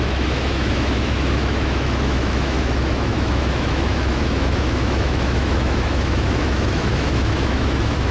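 Steady, even low rumble with a hiss over it from a large container ship passing close by on the canal.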